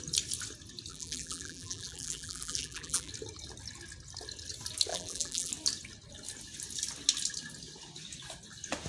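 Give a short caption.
Thin stream of water running from a wall tap and splashing onto wet floor tiles, with many small splashes and drips throughout.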